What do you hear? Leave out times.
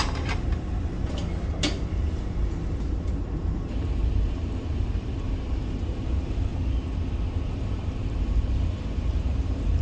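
Steady low kitchen rumble, with a few short sharp clicks of a utensil against the clay pot as fried tofu and pork are set into the soup.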